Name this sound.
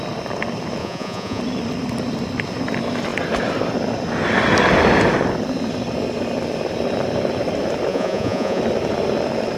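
wood fire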